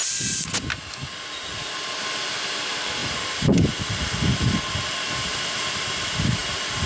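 Steady whirr of a shop fan, with knocks and light clicks of tools being handled at a workbench. The loudest is a single knock about three and a half seconds in, as a cordless drill is set down on the wooden bench top.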